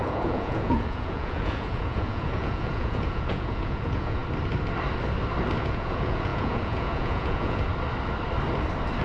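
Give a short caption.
Cab-interior sound of a 701-series electric multiple-unit train running steadily at speed. Wheels rumble on the rail, with a faint steady whine and occasional clicks over rail joints.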